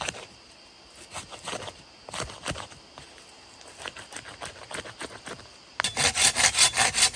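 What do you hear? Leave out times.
Wood being cut with a hand saw. First come sharp knocks on wood in twos and threes.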